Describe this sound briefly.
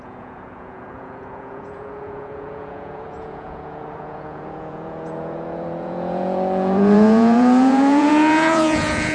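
2014 Honda CBR1000RR inline-four through an unbaffled Austin Racing GP2R carbon exhaust, accelerating hard. The engine note climbs slowly.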